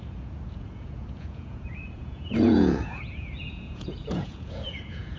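A man's loud grunt about two and a half seconds in, its pitch falling, as he strains through a push-up. Faint high chirping calls are heard in the background.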